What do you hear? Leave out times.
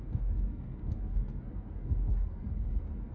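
Low, steady road and engine rumble heard inside the cabin of a moving car.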